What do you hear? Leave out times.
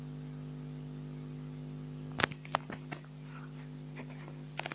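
Steady low electrical hum.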